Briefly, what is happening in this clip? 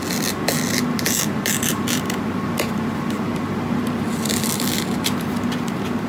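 Banana leaf being cut to shape, in several short bursts of crisp cutting strokes with a couple of sharp clicks, over a steady low hum.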